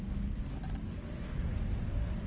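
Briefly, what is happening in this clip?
Wind noise buffeting an action camera's microphone, with street traffic behind it and a car passing now and then.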